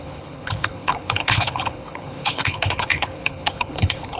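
Typing on a computer keyboard: irregular bursts of quick keystrokes, starting a little under a second in.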